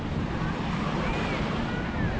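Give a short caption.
Small sea waves washing onto a sandy beach, with wind buffeting the microphone and faint distant voices of bathers.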